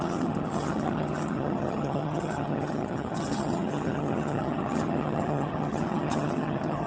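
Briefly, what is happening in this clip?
Distant CN freight train rolling past a grade crossing: a steady, even rumble of the cars on the rails.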